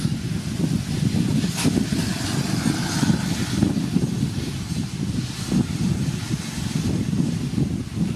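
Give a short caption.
A low, uneven rumble that runs on throughout, with a few faint clicks over it.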